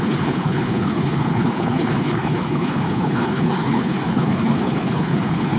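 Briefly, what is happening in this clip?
Steady low background rumble, even and unchanging.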